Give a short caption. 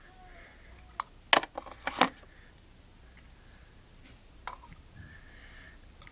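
Small plastic toy pieces (gift boxes and bags) being set down and moved about on a plastic playset.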